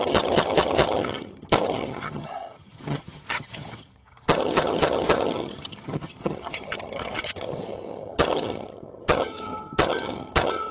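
Gen 5 Glock 19 9mm pistol fired in quick strings of shots, with short pauses between the strings. Near the end a metallic ringing sounds along with the shots.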